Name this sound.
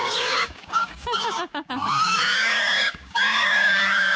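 pig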